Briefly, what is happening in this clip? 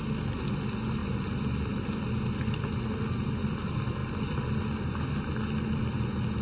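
Hollowed zucchini par-frying in a pan of hot vegetable oil: a steady sizzle as they are turned over with tongs.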